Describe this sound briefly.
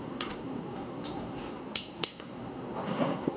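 Metal spoon and fork scraping the seeds and stringy flesh out of a halved spaghetti squash, with scattered short scrapes and sharp clicks of metal utensils.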